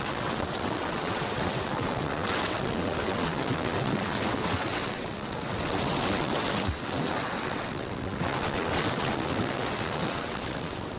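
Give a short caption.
Ocean surf washing onto a sandy shore.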